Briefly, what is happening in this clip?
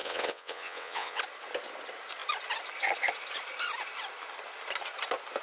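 Metal clinks and knocks from hand-tool work on a pickup's front brake and hub assembly.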